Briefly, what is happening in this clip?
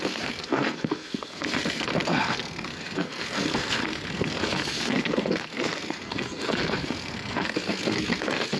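Mountain bike riding over loose volcanic rock: tyres crunching and clattering on stones that roll under the wheels, with a dense run of sharp knocks as the bike jolts through the rocks.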